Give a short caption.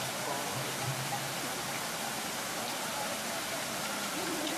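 Steady rushing noise of running water, with brief faint voices over it.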